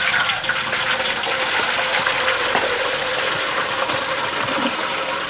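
Water pouring in a steady stream from the spout of a metal watering can into a large metal cooking pot.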